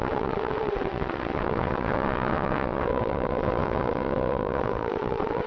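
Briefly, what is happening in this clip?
Eachine Falcon 250 quadcopter's brushless motors and propellers whining as it flies, recorded by its onboard camera.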